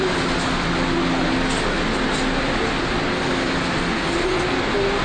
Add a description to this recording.
in the station platform, The train travels, walking in the station